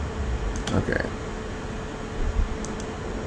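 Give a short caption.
A few scattered clicks from a computer keyboard and mouse over a steady hiss and faint hum.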